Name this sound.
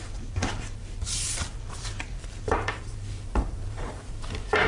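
handling noise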